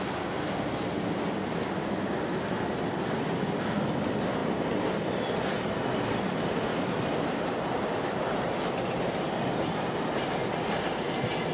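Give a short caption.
Covered car-carrier wagons of a freight train rolling past: a steady rumble of steel wheels on rail, with a running clickety-clack of wheelsets crossing rail joints.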